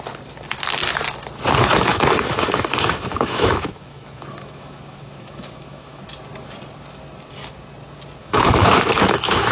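Plastic bag of shredded cheddar cheese crinkling as a hand grips and works it, in two bouts: a longer one starting about half a second in and a shorter one near the end.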